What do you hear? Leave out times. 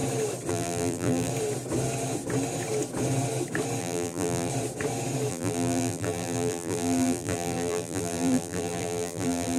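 Electrolux 12 kg top-loading washing machine in its agitation cycle.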